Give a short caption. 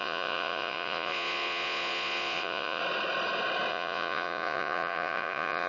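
Radio-controlled model machinery running.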